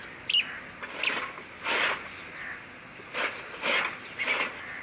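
Hand-cranked toka chaff-cutter chopping green sorghum stalks, several separate cutting strokes through the middle and second half. Small birds chirp sharply at the start, louder than the cuts.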